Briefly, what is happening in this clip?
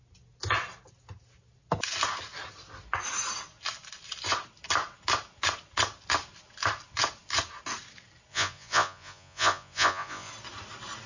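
Knife chopping on a cutting board: a few scattered knocks.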